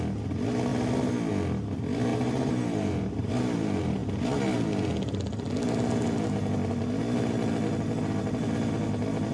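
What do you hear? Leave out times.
Honda 300 cc drag-race motorcycle engine running, its revs rising and falling in repeated short blips.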